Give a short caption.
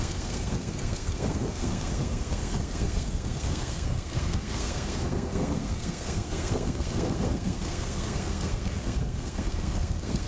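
Loud, steady wind noise buffeting the microphone, mixed with engine and road noise from a vehicle travelling along a paved road.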